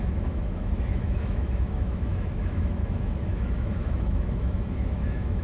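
Steady low rumble of an idling vehicle engine, heard from inside the parked vehicle's cab.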